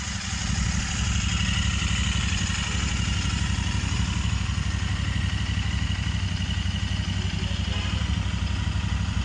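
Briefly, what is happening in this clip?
Royal Enfield Super Meteor 650's 648 cc parallel-twin engine idling steadily, heard up close.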